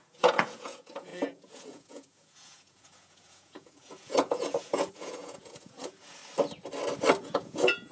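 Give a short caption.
Crowbar prying at a rear leaf-spring shackle and its rubber bushings: repeated metal knocks, clanks and scrapes.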